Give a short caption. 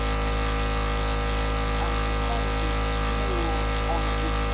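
Steady electrical mains hum with a stack of constant tones, unchanging throughout, with faint indistinct voices underneath.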